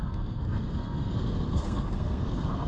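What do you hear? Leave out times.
Mountain bike descending a dirt singletrack at speed: heavy wind noise on the action camera's microphone mixed with tyre rumble and the rattle of the bike over rough ground, with a few sharper knocks from bumps.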